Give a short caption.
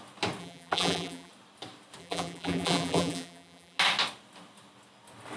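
Wire dish baskets of a Maximus MAX-002J tabletop dishwasher being slid in and out on their rails, rattling and clacking in several separate bursts.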